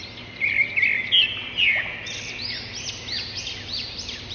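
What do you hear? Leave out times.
Birdsong.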